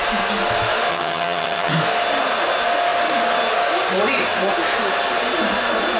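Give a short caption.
Hair dryer running steadily.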